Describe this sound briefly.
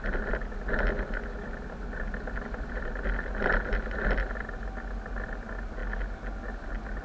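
Bus engine and drivetrain humming steadily, heard from the driver's cab while driving, with short knocks and rattles that mostly come in pairs.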